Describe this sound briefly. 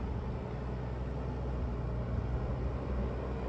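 An engine running steadily with a low, even hum.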